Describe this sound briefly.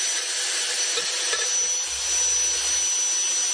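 Electric angle grinder running continuously, its disc grinding a small hand-held metal part.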